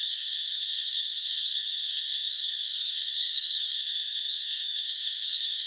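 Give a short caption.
A loud, steady insect chorus: a dense high buzz that keeps on without a break.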